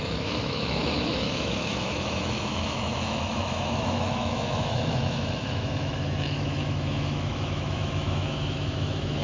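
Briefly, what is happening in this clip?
A pack of Slingshot dirt-track race cars with small engines running hard around the oval.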